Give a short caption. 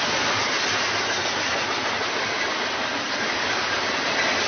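Double-stack container freight cars rolling past: a steady rumble of steel wheels on rail, with a run of clicking as the wheels cross rail joints.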